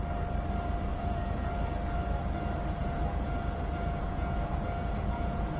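Japanese railway level crossing warning alarm sounding a steady tone while the crossing is closed, over a low rumble.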